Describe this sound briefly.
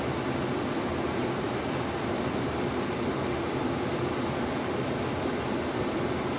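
Steady rush of air from a 2002 Ford F150's heater/AC blower through the dash vent, with the temperature control switched over to cold.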